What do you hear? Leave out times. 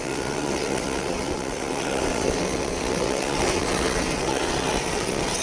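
Steady road noise of a moving truck: tyres on the road surface and the engine, heard from inside the cab.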